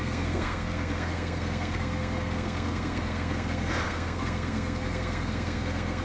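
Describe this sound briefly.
Telehandler's engine running steadily at idle, with a thin steady whine above its low hum.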